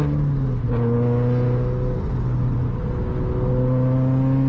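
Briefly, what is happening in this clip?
Turbocharged 2013 Scion FR-S's 2.0-litre flat-four engine through a custom titanium center-exit exhaust, heard from inside the cabin as the car pulls up through the gears.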